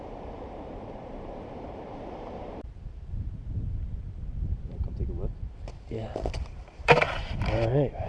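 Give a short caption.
Wind rumbling on the microphone.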